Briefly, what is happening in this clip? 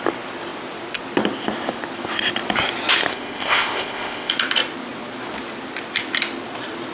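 Computer keyboard keys pressed in scattered taps and short clusters.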